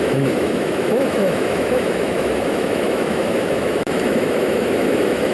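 Fast, high-running river rushing steadily over rocks and rapids, the water swollen with early-summer flow. Faint snatches of a voice come through about half a second in.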